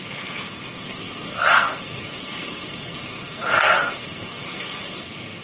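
A woman's sharp exhales, about every two seconds, breathing out on the effort of each side-crunch rep. The one near the middle is the sharpest and loudest.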